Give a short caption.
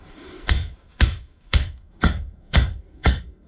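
Hatchet splitting kindling.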